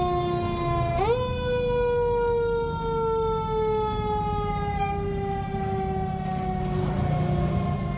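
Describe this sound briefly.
Fire engine's mechanical siren coasting slowly down in pitch.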